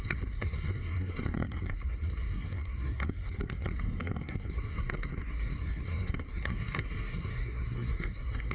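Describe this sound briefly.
Segway personal transporter riding over a bumpy dirt forest track: a steady electric-drive whine over a low rumble of tyres, with frequent small knocks and rattles from the rough ground.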